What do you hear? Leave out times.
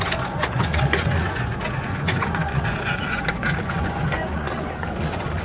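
Massive wooden chariot wheels rolling on the road with a low, continuous rumble, with scattered sharp wooden knocks and crowd voices over it.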